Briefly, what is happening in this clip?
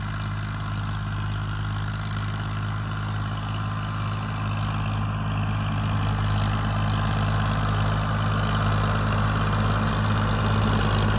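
Massey Ferguson 250 tractor's three-cylinder Perkins diesel running steadily under load while driving a Fleming rotary grass topper through long grass.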